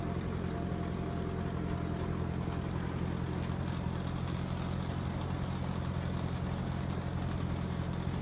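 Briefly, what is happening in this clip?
Small tractor's engine running at a steady speed while driving, a constant low drone that holds the same pitch throughout.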